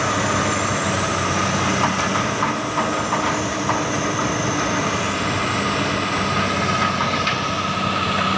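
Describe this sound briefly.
Diesel engines of heavy crawler excavators running steadily under load as one drags a sunken excavator out of the mud, with a steady high whine over the low engine rumble.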